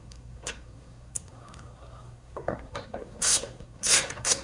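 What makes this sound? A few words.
ratchet wrench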